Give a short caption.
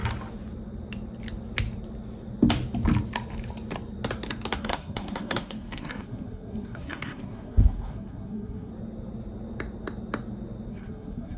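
Cardboard packaging of a lint roller being torn open and handled on a marble tabletop: scattered taps and rustles of paper.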